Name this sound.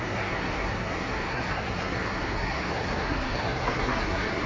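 water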